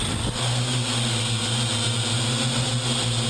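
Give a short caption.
Parrot AR.Drone quadcopter's four electric motors and propellers running, heard close up from a camera on its hull, settling into a steady hum.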